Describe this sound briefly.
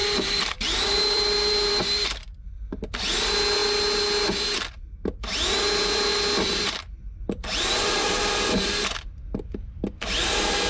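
Makita 18V cordless drill boring test holes into a sailboat's fibreglass keel, run in about nine short bursts, each spinning up quickly to a steady whine and stopping sharply. The holes go through a bump in the keel laminate that is thought to be delaminating, to find out whether water is trapped inside.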